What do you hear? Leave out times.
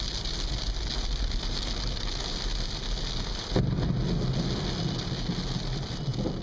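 Rain and wet-road tyre hiss, heard inside a moving car in a thunderstorm.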